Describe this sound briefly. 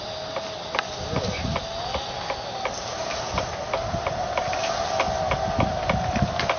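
Electric wheelchair drive motor whining steadily as the chair rolls along a path, its pitch wavering slightly with speed, with small knocks and rattles from the ride.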